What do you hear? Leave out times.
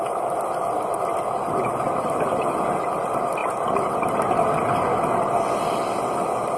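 Steady underwater noise as picked up by a camera on a scuba dive: a continuous low drone with no sudden events.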